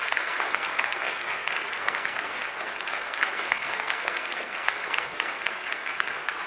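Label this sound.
applause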